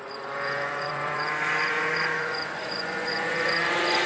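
A car's engine accelerating on a race track, its pitch climbing steadily as it pulls through a gear and growing louder over the first two seconds.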